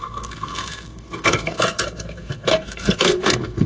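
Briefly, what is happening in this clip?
Small plastic decoration pieces and their packaging being handled over a glass tray of slime.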